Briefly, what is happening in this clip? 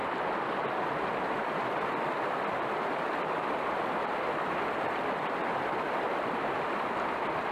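River water rushing steadily over a shallow rapid close by, a constant even wash of noise.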